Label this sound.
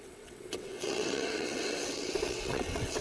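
footsteps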